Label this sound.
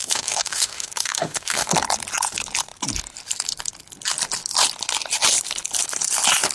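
card pack wrapper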